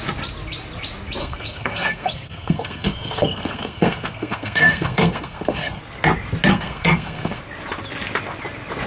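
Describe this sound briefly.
Cleaver striking a thick wooden chopping block while cutting green onions, lemongrass and galangal: irregular sharp knocks, single or in quick runs of two or three.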